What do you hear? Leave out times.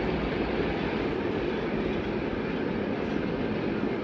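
Freight train moving away down the line, heard at a distance as a steady, even rolling noise.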